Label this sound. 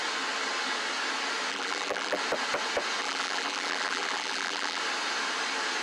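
door knock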